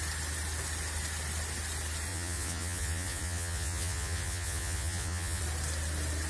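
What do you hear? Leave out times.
Heavy monsoon rain pouring steadily, an even hiss with a low rumble underneath.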